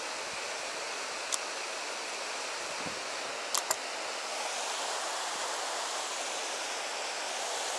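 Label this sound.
river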